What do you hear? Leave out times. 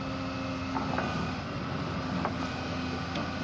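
Excavator's diesel engine running steadily under working load, with occasional knocks.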